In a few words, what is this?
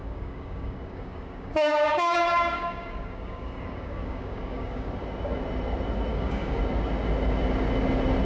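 freight train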